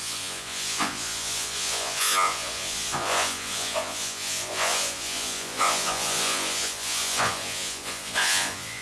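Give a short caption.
Scattered knocks, taps and rustling of small plastic toys and a cardboard carton being handled and set down on a wooden floor.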